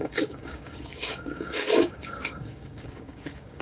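Rustling and crinkling of thin disposable vinyl gloves being pulled from a cardboard dispenser box, with handling of the box's torn-open flap. The loudest part is a sharp crackle about two seconds in, then quieter rustles.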